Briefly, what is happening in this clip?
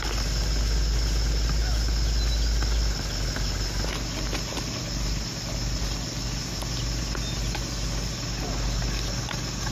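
Insects chirring in a steady, high, even drone over a low rumble, with scattered light clicks and ticks.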